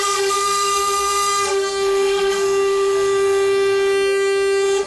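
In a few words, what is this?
truck horn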